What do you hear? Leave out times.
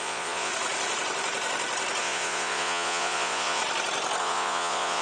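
Portable drum concrete mixer's small single-cylinder diesel engine running steadily.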